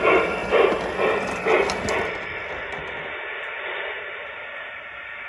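Aristocraft Mikado G-scale model steam locomotive chuffing in an even rhythm of about two beats a second. The chuffing stops about two seconds in, leaving a faint steady hiss.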